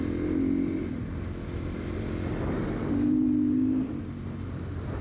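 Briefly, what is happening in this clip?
KTM EXC 350 single-cylinder enduro motorcycle engine running under way, its pitch climbing as the throttle is opened and dropping back between surges.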